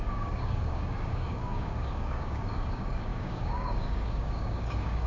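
Loud, steady low rumble of outdoor background noise, with a few faint short tones above it.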